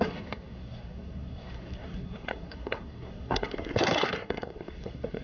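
Camera handling noise: a few light clicks and knocks, then a loud rustling scrape about three and a half seconds in as a hand grabs the camera. A steady low hum runs beneath.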